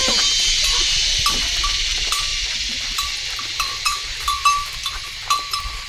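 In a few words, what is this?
elephant bell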